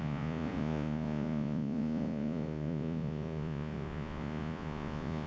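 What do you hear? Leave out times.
A motor engine running steadily.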